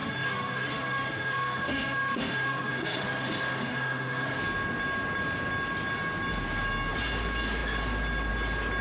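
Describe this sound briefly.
CSX double-stack intermodal freight train rolling through a grade crossing.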